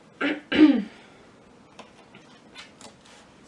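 A person clears their throat once, a short two-part rasp ending in a brief falling voiced sound. A few faint light ticks follow.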